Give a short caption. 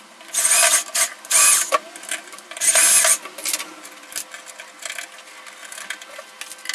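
Screws being driven by hand with a screwdriver into metal brackets and panels, with irregular short scrapes, rubs and clicks of the tool and parts being handled.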